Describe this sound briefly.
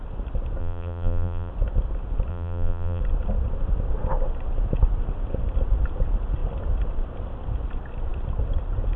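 Underwater sound of shallow sea water.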